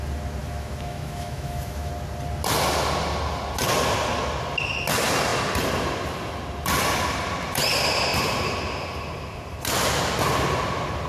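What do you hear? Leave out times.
Badminton rally.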